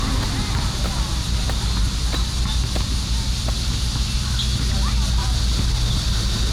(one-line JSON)
{"title": "龍崗萬坪公園, Zhongli Dist., Taoyuan City - At the entrance to the park", "date": "2017-07-10 16:39:00", "description": "At the entrance to the park, Traffic sound, Cicadas, play basketball", "latitude": "24.93", "longitude": "121.25", "altitude": "165", "timezone": "Asia/Taipei"}